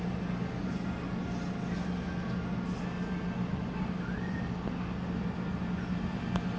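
Steady low hum and rumble of background noise. About three and a half seconds in comes a single faint, short rising squeak from a two-week-old puppy.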